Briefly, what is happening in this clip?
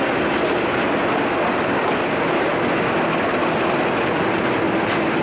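A Class 37 diesel locomotive running at speed, heard from beside its cab window: a steady engine drone under rushing air and rail noise from the wheels.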